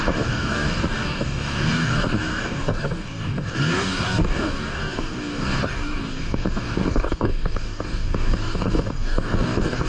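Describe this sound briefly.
Onboard sound of a Honda 250 motocross bike's engine revving up and falling back again and again as it is ridden hard around a dirt track, with wind noise on the microphone.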